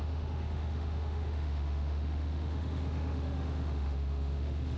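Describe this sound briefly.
1985 Toyota pickup's engine running at steady revs under load as the truck climbs a steep rock ledge.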